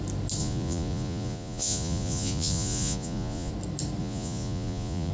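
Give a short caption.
Small sharp clicks and taps from fingers seating cable connectors and Wi-Fi antenna leads inside an opened laptop, a few scattered clicks.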